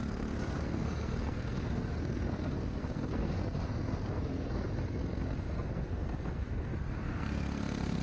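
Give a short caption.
Sports kart engine running hard through a lap, heard close up from the kart, its note rising and falling a little as it goes through the corners.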